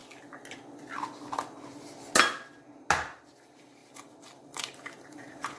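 Eggshells cracking as eggs are broken by hand into a bowl of flour: a few light crackles, then two sharp cracks close together about halfway through.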